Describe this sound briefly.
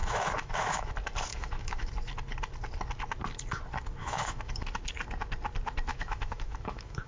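Close-miked eating of malatang: noodles slurped in several loud bursts, with wet chewing in between.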